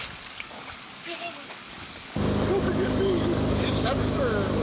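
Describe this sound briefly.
Speedboat engine running steadily at speed, with the rush of water and wind.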